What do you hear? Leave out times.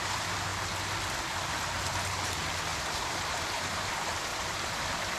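Shallow creek water running steadily over a rocky riffle.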